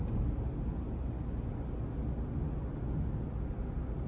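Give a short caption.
Steady low engine and road noise of a Toyota HiAce van being driven, heard from inside the cabin.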